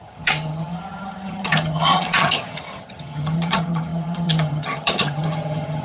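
Sharp metallic clicks and clinks of a hand wrench on cylinder head bolts as they are tightened, irregularly spaced. Under them a low steady tone comes and goes in stretches of about a second.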